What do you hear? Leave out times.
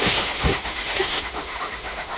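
A dog panting, with scattered sharp clicks.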